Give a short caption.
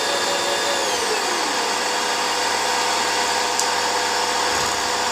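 Milling machine running with an end mill side-cutting a model engine's connecting-rod blank held in a vise: a steady machine whine with chip-cutting noise.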